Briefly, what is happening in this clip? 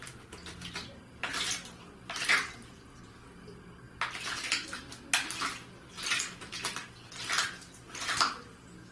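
Common blackbird bathing in a shallow plastic tub of water: quick bursts of splashing as it dips and flicks its wings, in three spells with short pauses between.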